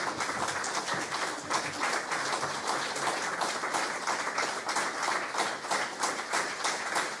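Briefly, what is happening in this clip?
A concert audience clapping steadily without a break.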